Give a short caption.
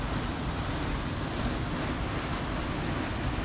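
Rushing mountain stream tumbling over rocks.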